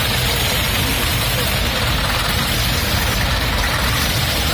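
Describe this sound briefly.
Tractor engine idling with a steady low rumble.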